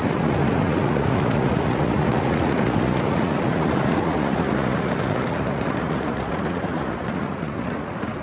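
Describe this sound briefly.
Loud, continuous rushing roar of the Beirut port explosion's aftermath on a phone microphone, as the blast's dust cloud sweeps over the quay.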